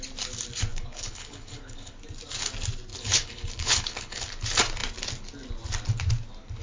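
Sealed Panini Prizm football card pack wrappers crinkling and tearing in irregular crackles as they are worked open by hand. The packs are sealed tight and hard to open.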